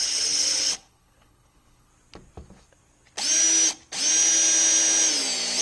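Heat gun's electric fan motor whining in short on-off runs: about a second, then a longer run with a brief break, the pitch dipping and wobbling near the end before it cuts off.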